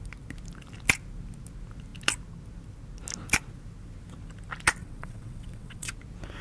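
Mouth chewing a gummy candy, with a sharp wet chew about every second and a quarter.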